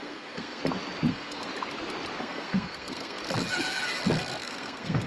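Water lapping and slapping against the hull of a small fishing boat, a steady wash of water noise broken by several short low thumps. A brief high whine sounds a little past halfway.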